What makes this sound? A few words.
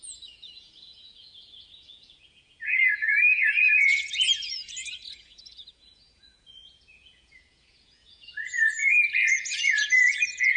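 bird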